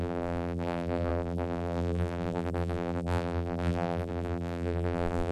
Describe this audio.
Soundscapes > Indoors
I recorded this sound while being at the Zurich Airport hall. I was in line at the gate and I was waiting for boarding. There are a lot of hidden sounds in the people chatting around me. Recorded with Tascam Portacapture X6